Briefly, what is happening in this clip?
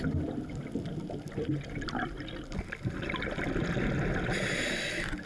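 Scuba diver breathing through a regulator underwater.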